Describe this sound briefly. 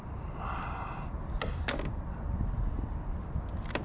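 Steady low rumble with several sharp clicks and knocks from handling a small bass, the lure and the hooks over a plastic kayak as the fish is unhooked.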